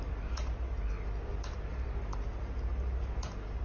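Computer keyboard keys pressed slowly and unevenly, about five separate clicks, over a steady low hum.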